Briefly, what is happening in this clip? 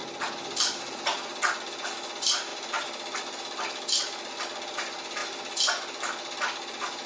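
Cine film projector running.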